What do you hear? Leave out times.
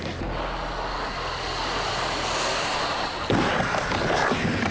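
Skateboard wheels rolling on a wooden ramp and growing louder.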